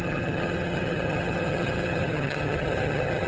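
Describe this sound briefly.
Suzuki Boulevard C90T V-twin cruiser engine running steadily at road speed.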